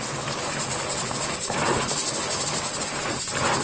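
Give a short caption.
Hand-cranked food chopper being turned, its gears and spinning blades whirring steadily through chopped green herbs.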